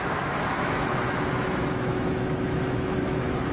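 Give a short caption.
A car driving on a highway, heard from inside: steady tyre and engine noise.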